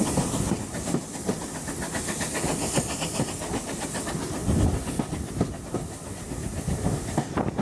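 Steam train on the move, heard from an open carriage window behind GWR 57xx pannier tank no. 7714: wheels clicking over the rail joints under a steady hiss of steam and rushing air, with a louder thump about four and a half seconds in.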